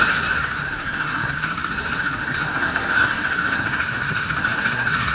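Motorcycle engines idling steadily, with a steady high-pitched hum over the low engine sound.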